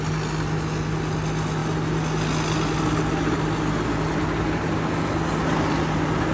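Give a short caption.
Somboon Pattana combine harvester's engine running steadily, a constant low hum with no change in speed.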